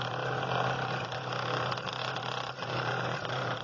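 Scroll saw running steadily, its blade cutting through a walnut bowl blank on a bevel to free a ring.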